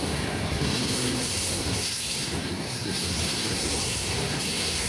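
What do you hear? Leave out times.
Coal train's hopper cars rolling past at speed: a steady, loud rumble and clatter of steel wheels on the rails, with some high squeal from the wheels.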